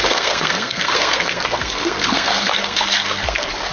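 River water running over the shallows, with scattered small splashes.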